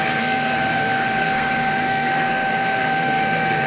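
Philips Lumea Precision Plus IPL hair-removal device switched on and warming up, giving a steady high whine over a soft hiss.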